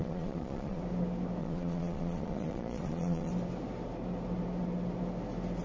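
A paintbrush stroking paint onto a small ball makes faint, scratchy strokes over a steady low hum in the room.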